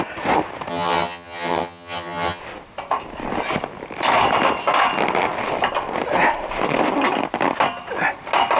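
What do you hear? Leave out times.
Knocks and clatter from a steel scaffold frame being moved and pinned into its adjustment holes.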